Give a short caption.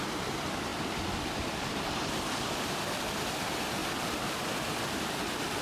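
Mountain creek pouring over boulders in a waterfall.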